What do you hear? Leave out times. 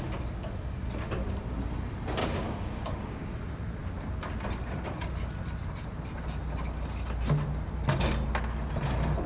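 John Deere 245G track excavator and John Deere 300D articulated dump truck running with a steady diesel drone while the excavator loads dirt and concrete debris into the truck's box.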